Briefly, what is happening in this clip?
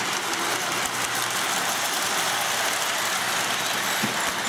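O-gauge toy steam locomotive running on three-rail track.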